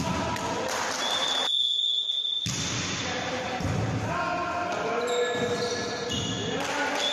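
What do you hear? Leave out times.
Players' voices calling out in a large sports hall between volleyball rallies, with a few ball bounces.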